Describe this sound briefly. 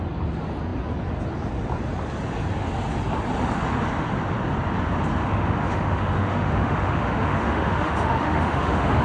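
Steady city road traffic.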